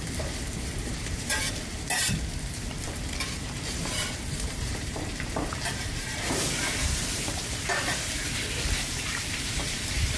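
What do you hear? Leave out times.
Wet stirring and squishing of a hand turning floured pollack fillets in beaten egg in a stainless-steel bowl, with scattered sharp clicks and knocks against the bowl. A steady sizzling hiss runs underneath.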